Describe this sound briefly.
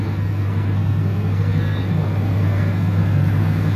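Road traffic: a steady low hum.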